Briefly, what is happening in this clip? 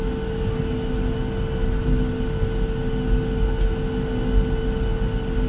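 Cabin noise inside a Boeing 737-700 on the ground.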